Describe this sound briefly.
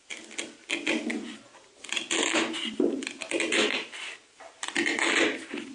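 A kitchen knife cutting through the husks of fresh ears of corn on a wooden board.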